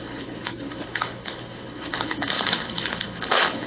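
Thin metallic plastic wrapper crinkling softly as it is handled and twisted around a cone, in scattered faint crackles, with a louder rustle about three and a half seconds in.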